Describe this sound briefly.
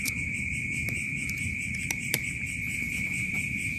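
Steady chorus of night insects, a continuous high trill, over a low background rumble, with a few scattered sharp clicks.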